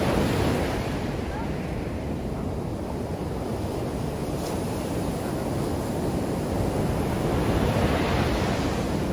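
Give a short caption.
Ocean surf washing up a sandy beach.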